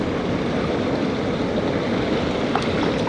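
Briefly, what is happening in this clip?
River current rushing steadily over rocks.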